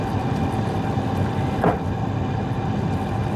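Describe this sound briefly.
A chef's knife slicing a seitan roast thinly on a wooden cutting board.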